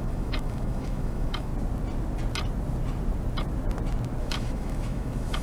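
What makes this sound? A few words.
clock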